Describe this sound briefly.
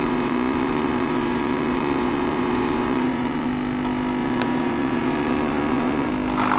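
Small ultrasonic cleaner running with a steady electrical hum, several low tones stacked together.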